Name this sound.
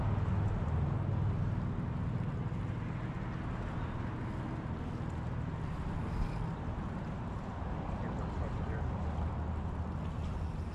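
wind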